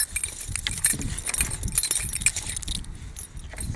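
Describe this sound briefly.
Two boxer dogs play-wrestling: irregular low growls and grunts with scuffling, and metal collar tags jingling.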